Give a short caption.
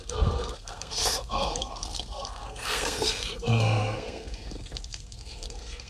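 Chewing mouthfuls of grilled mackerel and rice, with wooden chopsticks clicking now and then against the grill plate and bowl.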